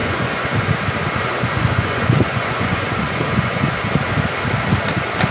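A steady fan-like whooshing noise, with a few light clicks near the end.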